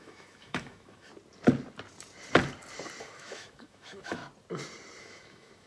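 A person chewing a mouthful of calzone: wet mouth sounds with a few short sharp clicks and smacks, the loudest about two and a half seconds in.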